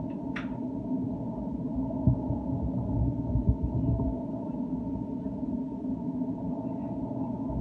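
Steady low droning hum, with a short click just under half a second in and a few soft low thumps about two and three and a half seconds in.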